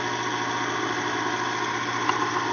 Mechanical - CanOpenerRunning
Mechanical electric can-opener running; rhythmic clicks open; metal on metal; machine whirring; start and stop. Recorded in a household kitchen.